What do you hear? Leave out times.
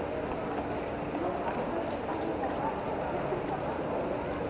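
Murmur of a large crowd massed in a street, many indistinct voices blending with no clear words.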